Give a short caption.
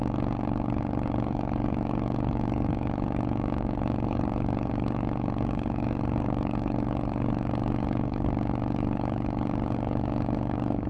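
Harley-Davidson Forty-Eight's air-cooled 1200 cc V-twin running through a Vance & Hines aftermarket exhaust, held at a steady engine speed with a deep, even exhaust note.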